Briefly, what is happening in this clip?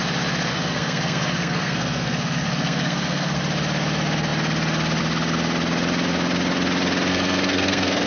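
Small light helicopter running on the ground. Its engine note holds steady.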